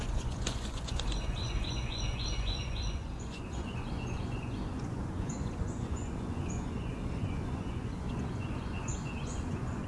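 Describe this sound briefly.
Steady rush of a shallow creek's flowing water.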